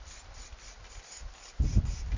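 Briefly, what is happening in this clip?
Aerosol can of primer spraying in short hissing bursts onto a car's wheel arch, under a heavier low rubbing rumble that swells and fades.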